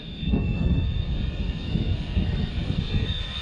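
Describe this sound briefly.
Foam RC plane's motor and propeller whining high in flight, its pitch wavering and sliding slightly as the plane moves and the throttle changes.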